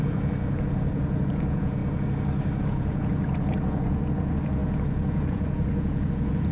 Notre-Dame-de-Bliquetuit, France - Boat
A boat is passing by on the Seine river, it's an industrial boat, the Duncan.